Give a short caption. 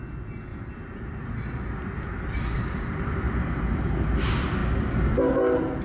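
Union Pacific freight train with GE diesel locomotives approaching.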